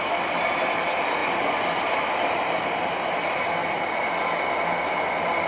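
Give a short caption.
Freight train rolling past at steady speed.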